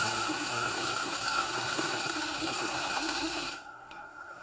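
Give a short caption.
A turning tool cutting into a spinning ash bowl blank on a Record Power Coronet Herald lathe: a steady, loud rasp of shavings being peeled off over the lathe's running tone.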